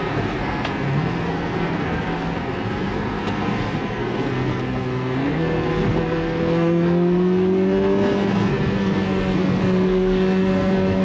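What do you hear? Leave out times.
Ferrari SF90 Stradale's twin-turbo V8 heard from inside its cabin on the road.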